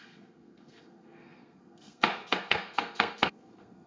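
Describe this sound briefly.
Chef's knife chopping scallions on a cutting board.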